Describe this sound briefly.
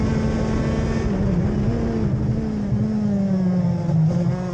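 TM K9C 125cc two-stroke shifter kart engine at full racing pace, heard from onboard the kart. Its pitch repeatedly climbs under acceleration and falls back at gear changes on the six-speed sequential gearbox and under braking for corners.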